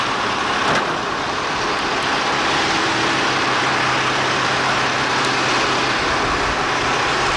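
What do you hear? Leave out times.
Heavy construction machinery working: the diesel engines of cable excavators and other site machines running steadily, a loud continuous noise with a low engine hum underneath.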